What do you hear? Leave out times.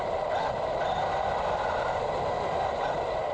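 Traxxas UDR radio-controlled truck's electric motor and drivetrain whining as it drives over grass, the whine rising and falling in pitch with the throttle.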